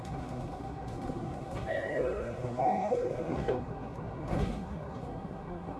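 Inside a JR West 323 series commuter train car standing at a station: a door chime of two falling two-note pairs sounds, followed by a click and the sliding doors shutting with a thud about four and a half seconds in, over the car's steady hum. This is the door-closing sequence before departure.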